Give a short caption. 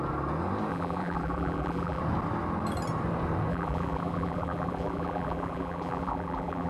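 Motorcycle engine running while riding, its pitch rising and falling as it slows and pulls through a right turn at an intersection.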